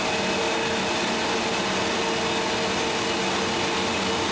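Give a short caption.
Steady noise of a running pilot-scale fourdrinier paper machine: a constant din with several steady tones held over it, no change in level.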